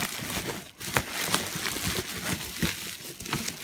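Bubble wrap and a plastic bag crinkling and rustling as they are pulled and unwrapped by hand, with many small crackles.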